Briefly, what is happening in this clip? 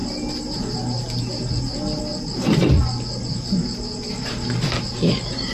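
Crickets chirping steadily in a fast, even pulse.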